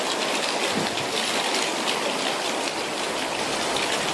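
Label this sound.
water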